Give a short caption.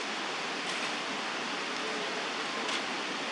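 Steady outdoor background hiss.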